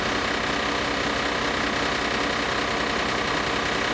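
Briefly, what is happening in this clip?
Fire engine's diesel engine running steadily at idle, heard from inside the cab.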